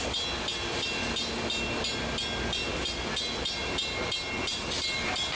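Amtrak passenger cars rolling past with a steady low rumble, while a grade-crossing bell rings rapidly and evenly, about four strokes a second.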